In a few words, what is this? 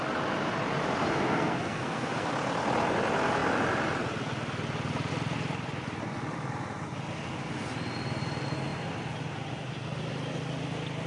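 vehicle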